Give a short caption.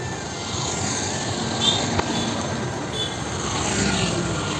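Road traffic on a town road.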